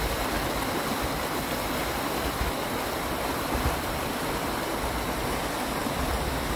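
Wind buffeting the microphone in an uneven low rumble over a steady rushing hiss.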